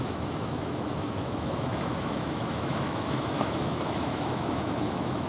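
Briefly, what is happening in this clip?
Steady wash of surf and wind with a fishing boat's inboard engine running underneath as the boat comes in through the waves.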